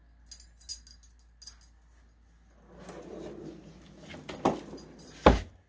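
A kitchen drawer full of metal utensils clinks and rattles, then rolls shut on metal ball-bearing slides with a rumble. It closes with a knock and a loud thump near the end.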